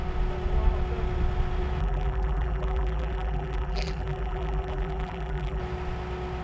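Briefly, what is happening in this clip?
Boat travel lift's engine running at idle with a steady whine over a low rumble.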